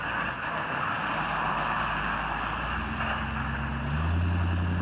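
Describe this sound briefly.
Square-body pickup truck driving past on a snowy road: a steady engine hum and tyre noise grow louder as it approaches.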